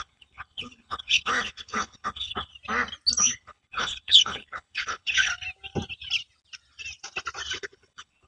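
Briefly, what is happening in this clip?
A flock of chickens clucking, with many short calls overlapping and scattered sharp clicks in between.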